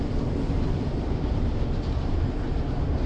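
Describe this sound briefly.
Inside a bus cruising at steady speed: a constant low rumble of road, tyre and drivetrain noise.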